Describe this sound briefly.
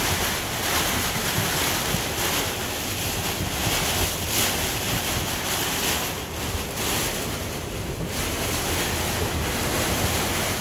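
Severe thunderstorm wind and heavy rain lashing a sailboat's clear vinyl cockpit enclosure, heard from inside as a loud, continuous rush of noise that swells and eases with the gusts, with wind buffeting the microphone.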